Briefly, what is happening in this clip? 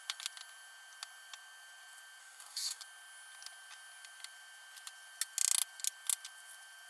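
Workbench handling noises while assembling a pine 2x4 table leg: scattered clicks, knocks and short scraping bursts of wood and tools.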